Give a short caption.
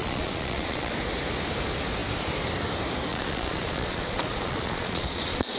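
Shielded metal arc (stick) welding on a carbon steel pipe joint. Over a steady background hiss.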